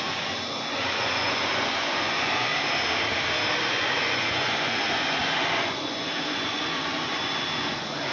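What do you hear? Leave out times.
Mini CNC router running a toolpath, its 500W spindle turning at high speed while the stepper-driven axes move.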